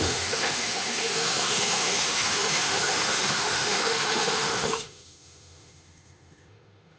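Kitchen tap running hard into a steel pot of rice-rinsing water in a stainless steel sink, a steady splashing rush. It is turned off about four and a half seconds in.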